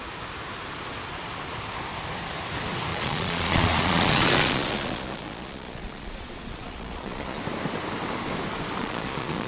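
Wind blowing across the microphone, a steady rush with one stronger gust that swells about three and a half seconds in and dies away by about six.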